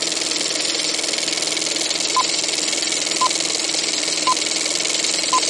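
A steady machine-like whir with a low hum, over which short high beeps sound about a second apart, four times, starting a little before halfway through.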